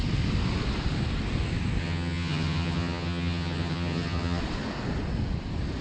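Small waves washing up the sand and drawing back with a foamy hiss, in gentle swells, over a low rumble of wind on the microphone.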